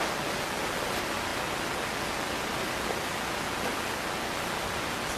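Steady, even background hiss, with a couple of faint light taps as plastic toy horse figurines are moved about by hand.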